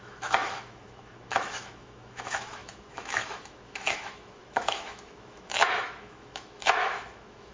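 Kitchen knife slicing a red bell pepper into strips on a cutting board: about eight separate cuts, roughly one a second, each a short crunch of the blade through the pepper onto the board.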